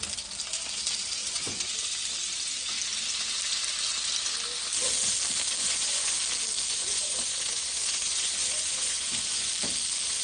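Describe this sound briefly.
Food sizzling.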